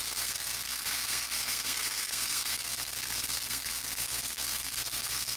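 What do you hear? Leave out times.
Lamb meatballs sizzling as they fry in olive oil in a hot pan: a steady hiss with small scattered crackles.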